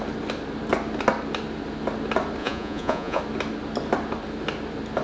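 Wire whisk knocking and scraping against a terracotta bowl as yogurt raita is stirred: irregular sharp clicks, a few a second, over a steady fan hum.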